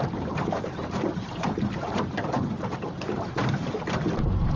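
Small waves lapping and slapping against the hull of an aluminium jon boat, as a string of irregular small knocks and splashes.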